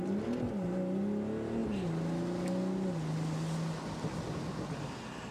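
BMW Z4 M40i's turbocharged 3.0-litre inline-six accelerating hard, its exhaust note climbing in pitch and dropping back at upshifts about a half and one and a half seconds in. It then holds steady and eases off about three and a half seconds in, leaving road noise.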